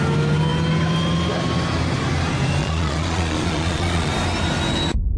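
Road vehicle engines running loud, heard from inside a car, with pitches that slowly rise as the traffic builds. The sound cuts off suddenly near the end.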